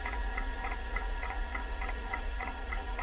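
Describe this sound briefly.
Kalok KL343 Octagon IDE hard drive seeking during a surface scan for bad sectors: its head actuator clicks in a steady, rapid rhythm of ticks over a steady background hum.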